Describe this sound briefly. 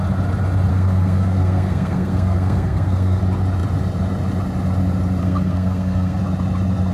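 Kubota DC-70 combine harvester running steadily while it cuts rice: a diesel engine's steady hum under the clatter of the header and threshing machinery.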